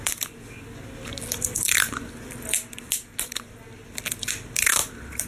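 Handling noise: a scatter of sharp clicks and knocks, with a longer scraping rustle about two seconds in and another about five seconds in, as the phone camera is picked up and moved about.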